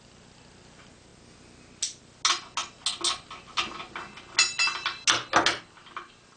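Steel bolts and tools clinking and clattering as they are handled and set down on a workbench: a quick string of about a dozen sharp metallic knocks starting about two seconds in, a few of them ringing briefly.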